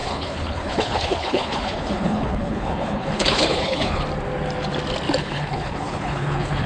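A small hooked fish splashing and thrashing in shallow water among shoreline rocks as it is drawn in to be grabbed by hand, with a louder splash about three seconds in. A steady low rumble lies under it throughout.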